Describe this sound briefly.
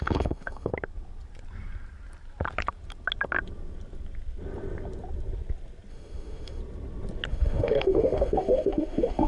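Muffled underwater sound heard through a GoPro's waterproof housing: water gurgling and sloshing over a low rumble, with scattered sharp clicks.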